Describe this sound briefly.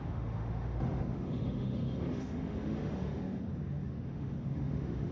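Steady road traffic: vehicle engines running close by.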